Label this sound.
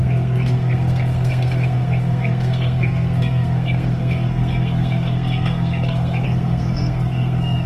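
songbird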